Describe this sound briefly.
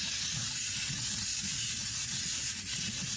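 Plastic wind-up toy's clockwork spring motor running down, a steady whirring buzz with a fast rattle of the plastic toy moving on the wooden tabletop.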